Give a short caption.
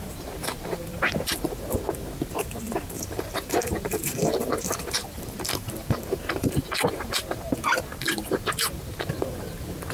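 Chewing and biting of grilled chicken close to the microphone: irregular wet smacks and crisp clicks of the mouth, some louder bites among softer chewing.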